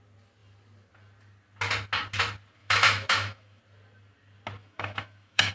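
Handling noises while working inside an air-conditioner unit: two short flurries of rustling and scraping, then several sharp clicks, over a faint low hum.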